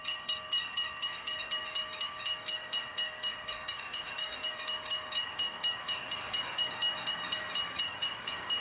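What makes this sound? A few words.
level crossing bell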